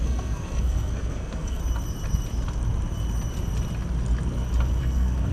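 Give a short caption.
Outdoor ambience dominated by a steady low rumble, with faint high steady tones above it.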